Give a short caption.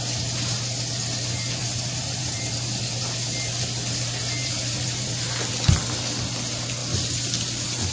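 Steady low hum and hiss of room noise, with a few light taps and scuffles from a miniature pinscher puppy and a cat tussling on a hard floor.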